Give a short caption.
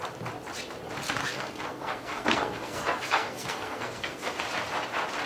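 A litter of Gordon Setter puppies scampering and scuffling on a paper-covered floor.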